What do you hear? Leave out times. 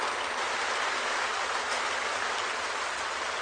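Rain falling on a perspex shed roof: a steady, dense patter of drops on the plastic sheet, with now and then a sharper single drop standing out.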